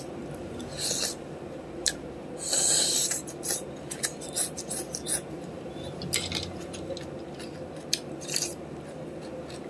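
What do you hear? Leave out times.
Metal spoon clinking and scraping against a ceramic bowl while eating, with chewing and mouth sounds. These come as scattered sharp clicks and short noisy bursts over a steady low hum.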